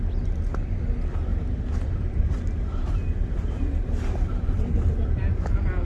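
Steady low rumble from a handheld phone microphone carried outdoors while walking, with faint distant voices and a few light clicks.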